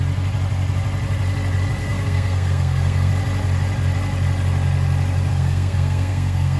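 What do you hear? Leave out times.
Honda CBR650R's inline-four engine idling steadily.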